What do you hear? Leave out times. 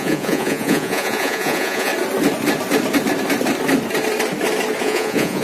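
Folk troupe's drums and cymbals playing a fast, continuous beat of dense, rapid strikes.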